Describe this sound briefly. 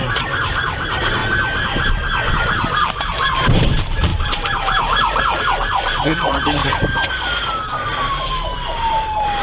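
Police car sirens sounding together.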